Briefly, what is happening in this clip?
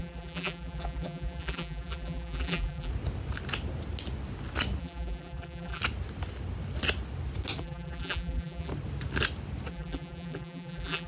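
Hexagonal pieces popping out of a silicone honeycomb mold and dropping into a tub of slime.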